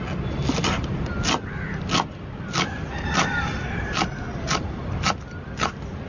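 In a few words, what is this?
knocking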